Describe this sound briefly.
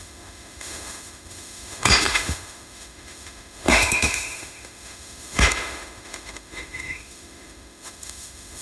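Axe chopping and splitting firewood on a chopping block.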